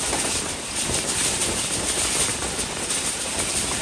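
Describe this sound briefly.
Steady rush of wind and running noise of a passenger train moving at speed, heard from an open coach window with wind buffeting the microphone.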